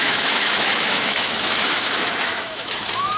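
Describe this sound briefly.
Commotion at a demolition: a noisy clatter and crashing of a wooden shack being broken up.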